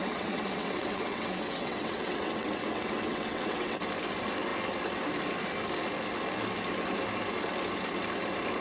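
Kenwood stand mixer's motor starting up and running steadily, its flat beater creaming butter with white and brown sugar in a stainless steel bowl.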